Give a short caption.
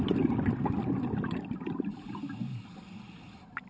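Scuba regulator exhaust bubbles heard underwater.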